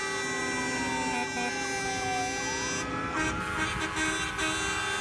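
Siren wailing: its pitch falls slowly for about two seconds, then sweeps back up. Underneath are many steady held tones and the rumble of trucks driving past.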